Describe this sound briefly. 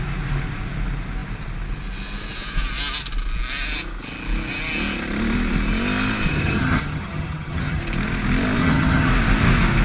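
Off-road dirt bike engine heard from the rider's position, its pitch rising and falling over and over as the throttle is opened and closed along a rough trail.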